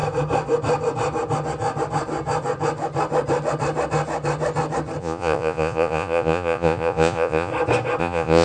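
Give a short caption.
Japanese dozuki pull saw (Gyokucho Razorsaw, 240 mm) cutting a dovetail in a hardwood board on the pull stroke: a long, even run of quick rasping saw strokes that stops as the cut finishes. It is a smooth, controlled cut.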